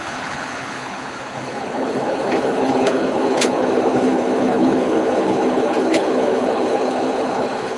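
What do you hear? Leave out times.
DHC-8-Q400 turboprop engines and propellers heard from inside the cabin as the plane taxis.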